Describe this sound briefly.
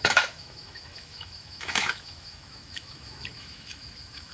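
Steady high-pitched insect chorus of the forest, with small clicks and ticks of eating and handling food.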